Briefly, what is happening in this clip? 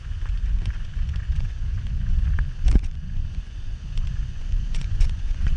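Wind buffeting the microphone of a mountain bike riding fast down a gravel path, with constant clicking and rattling from the bike and the tyres on the gravel.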